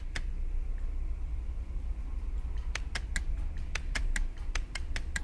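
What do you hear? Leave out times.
Electromechanical relays clicking irregularly as they switch the Blinkenlights installation's lamps on and off, sometimes singly and sometimes in quick runs of several clicks, over a steady low hum.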